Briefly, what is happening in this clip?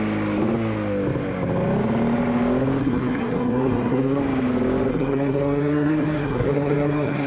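Honda Pilot off-road buggy's engine running hard along a muddy trail, holding a steady drone and revving up and back down several times as the throttle is worked.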